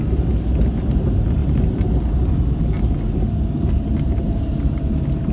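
Road and engine noise of a moving car heard from inside the cabin, a dense low rumble with some wind. It cuts off abruptly near the end.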